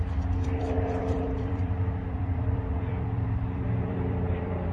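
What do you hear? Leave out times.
A steady low mechanical hum, like a distant engine, with a few faint ticks.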